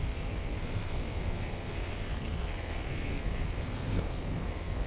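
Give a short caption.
Steady hiss of outdoor background noise with a few faint, short, high bird calls scattered through it.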